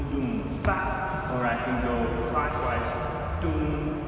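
A man speaking, with one short sharp tap about a second in.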